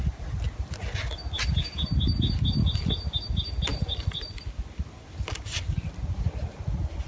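Hands pressing duct tape onto a folded paper towel on a wooden table, making soft rustling and handling knocks, with sharp clicks about three and a half and five seconds in. A bird chirps in the background, a quick run of high chirps at about four a second, for about three seconds.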